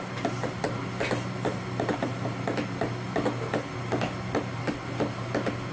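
Light, irregular clicking and tapping of plastic cups, about three clicks a second, as an orange plastic cup is held tipped against a small measuring cup to pour slime ingredients. A steady low room hum lies underneath.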